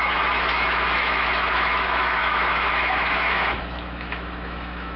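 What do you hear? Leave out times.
Hush puppies deep-frying in a small saucepan of hot oil.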